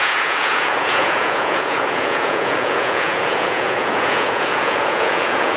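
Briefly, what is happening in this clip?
A formation of Aermacchi MB-339 jet trainers flying past, each powered by a single Rolls-Royce Viper turbojet, making a loud, steady rush of jet noise.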